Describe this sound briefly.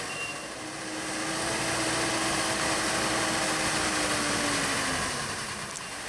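Manitou MRT 1850 rotating telehandler's diesel engine driving and revving, its pitch rising and falling several times, with a reversing alarm beeping steadily in two long runs.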